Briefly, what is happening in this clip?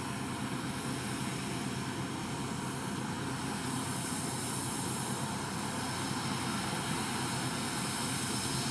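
Claas Lexion 650 combine harvester running steadily under load as it cuts barley and augers grain into a trailer, with a tractor's engine running alongside. A steady drone with a few held high whines over it.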